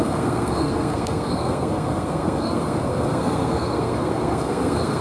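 Steady low rumble of outdoor background noise, with faint short high bird chirps repeating about once a second.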